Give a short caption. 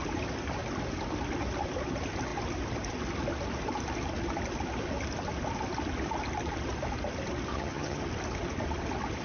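Small, shallow woodland stream of snowmelt flowing steadily, its water running and trickling with an even, unbroken sound.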